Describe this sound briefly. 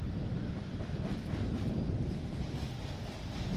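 A group of GE C30-7 diesel locomotives passing close by. A deep engine rumble comes first as the units go past.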